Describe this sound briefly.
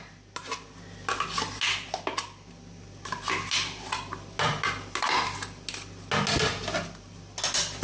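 Yogurt being scraped and tapped out of plastic cups into a plastic blender jug: a string of short, irregular clicks and scrapes.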